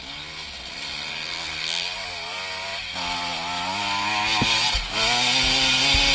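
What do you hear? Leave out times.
Honda CRF250 dirt bike's single-cylinder four-stroke engine with an HGS aftermarket exhaust, running under way and revving up and down with the throttle, with wind and gravel noise on the helmet camera.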